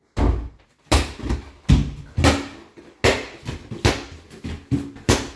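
A basketball being dribbled on the floor: a run of sharp bounces, about one to two a second, each with a short echo off the hallway walls.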